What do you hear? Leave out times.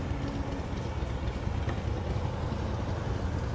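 Surface-drive mud boat motor running steadily under way on the creek.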